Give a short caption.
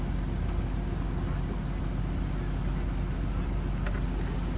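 Steady low hum of a motor vehicle engine running at an even pitch, with a few faint ticks.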